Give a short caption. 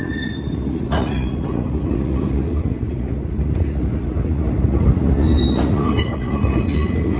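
Freight boxcars rolling slowly past over street track, a steady low rumble with high wheel squeals coming and going.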